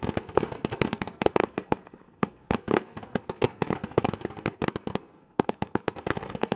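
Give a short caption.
Fireworks display.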